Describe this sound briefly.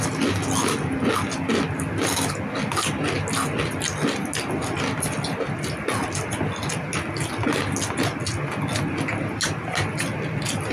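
Crispy fried chicken skin being bitten and chewed close to the microphone.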